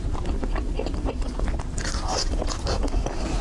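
Close-miked chewing and biting of food: a dense, irregular run of mouth clicks and smacks, thickest a little past halfway through.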